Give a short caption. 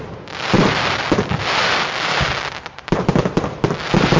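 Fireworks display.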